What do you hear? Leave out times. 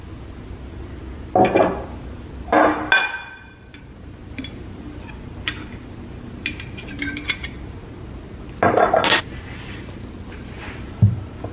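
Glass bottles clinking and knocking against each other and down on a granite countertop while salad dressing is made.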